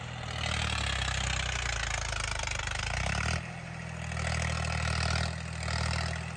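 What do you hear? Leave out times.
Tractor diesel engine revving in repeated surges, the throttle opened hard and eased off again and again as it strains to pull a trolley stuck in mud.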